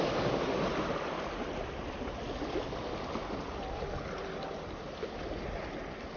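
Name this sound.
waves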